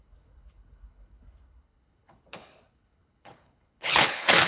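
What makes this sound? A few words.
cordless drill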